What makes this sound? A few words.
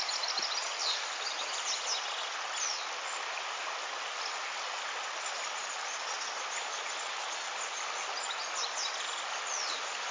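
birds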